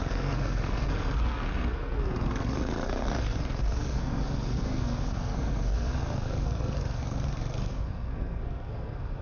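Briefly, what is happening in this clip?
Grasstrack racing motorcycles running on the track, their engine pitch rising and falling as they rev.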